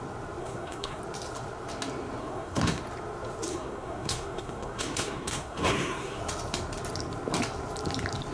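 Scattered light taps and a brief rustle as a wand cat toy's fabric lure is swung and flicks onto a wooden floor, with a cluster of quick taps around the middle.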